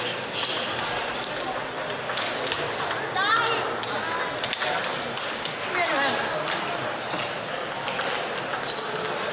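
Table tennis balls clicking off bats and tables in a busy sports hall: scattered sharp clicks throughout, over a steady background of crowd chatter.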